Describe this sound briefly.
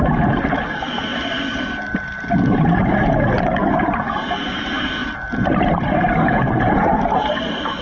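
Scuba diver breathing through a regulator underwater.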